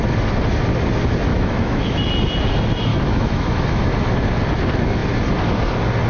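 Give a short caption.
Bajaj Pulsar NS200's single-cylinder engine running steadily while riding at road speed, with wind rush on the microphone.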